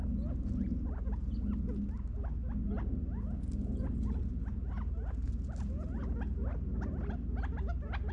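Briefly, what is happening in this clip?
Quail feeding on seed scattered on concrete: a steady stream of quick, soft ticks and chips, thicker in two stretches, over a low steady hum.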